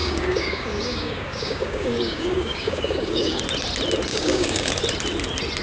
Maribor, Hitra Cesta - pidgeons and bells
hundred pidgeons on a concrete structure above the road, which disappears into a tunnel here.
(tech: SD702, Audio Technica BP4025)